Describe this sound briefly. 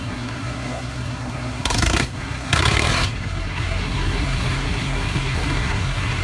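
Tractor engine sound, running steadily.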